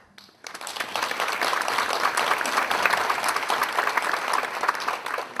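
Audience applauding: many hands clapping, starting about half a second in and easing off near the end.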